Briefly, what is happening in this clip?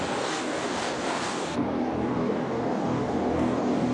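Wind and sea hiss on the microphone aboard a moving boat.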